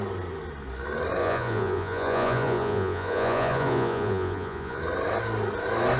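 Car engine revved in repeated short blips, about once a second, through a Remus valvetronic aftermarket exhaust with its valves switched closed from the remote, the exhaust's quiet mode.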